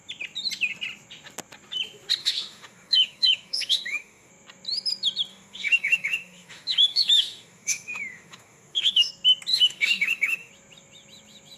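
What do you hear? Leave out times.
Cucak ijo (green leafbird) singing in short bursts of varied chirps and whistles.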